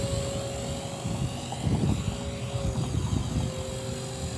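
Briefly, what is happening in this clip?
Walkera V450D03 electric RC helicopter spooling up.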